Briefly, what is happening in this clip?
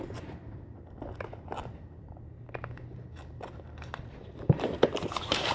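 Plastic shrink wrap being handled, torn and peeled off a Blu-ray steelbook case.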